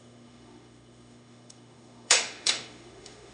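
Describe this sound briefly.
Hand tools and metal parts clinking and clanking against the cast-metal body of an air compressor pump as it is taken apart.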